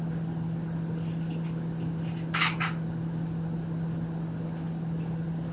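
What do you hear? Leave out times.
Steady, unchanging low hum of offshore machinery such as engines or generators.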